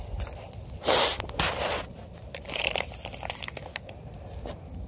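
Rustling and crinkling handling noises with scattered clicks, and two louder brief scuffs about one second and three seconds in.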